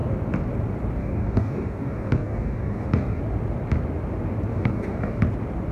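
Basketball being dribbled on a hard court: a series of sharp bounces, irregularly spaced at roughly one a second or faster, over a steady low background rumble.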